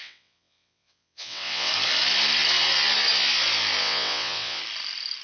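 Rebuilt Allis-Chalmers WD45 tractor starter motor run on the bench from a battery charger with the polarity reversed. After a brief crackle, it starts suddenly about one and a half seconds in and runs for about four seconds, its pitch rising and then falling, before it stops. It turns the same direction as with normal polarity, as a wound-field starter does.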